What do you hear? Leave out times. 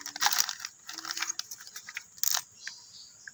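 Close handling noise from hands working with small parts right by the microphone.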